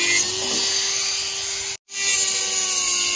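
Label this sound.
power tool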